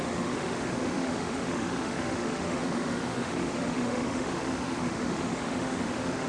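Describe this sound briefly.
Steady hum and rush of a stopped MARC commuter train's onboard equipment, such as its air conditioning, running close by, with a constant low drone underneath.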